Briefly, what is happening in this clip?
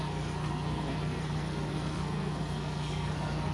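A van's engine idling steadily: a low, even hum that holds the same level throughout.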